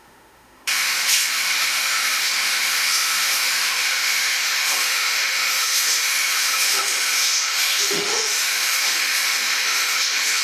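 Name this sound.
shower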